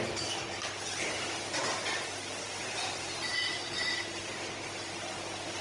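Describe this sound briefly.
Small stainless steel bowls and a utensil knocking and clinking on a stainless steel worktop.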